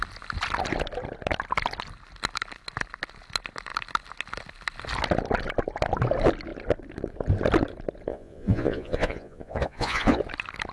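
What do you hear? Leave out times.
Choppy sea water sloshing, gurgling and splashing around the camera at the surface in a rainstorm, waves washing over it in frequent, irregular splashes.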